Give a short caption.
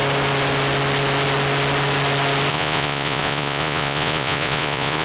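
A Swift 40 RC plane's .46 nitro glow engine running at a steady high speed in flight, heard from an on-board wing camera. Its drone holds one steady pitch over a loud, constant rush of air over the microphone.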